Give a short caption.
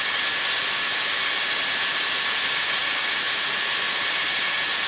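Steady electrical hiss from an aircraft intercom or radio audio line, with a few faint, steady high-pitched whine tones.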